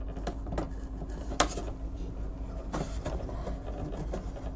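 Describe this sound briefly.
Hands working the top wing of a foam RC biplane free of its mounting pins: scattered small clicks and knocks with light rubbing of foam and plastic.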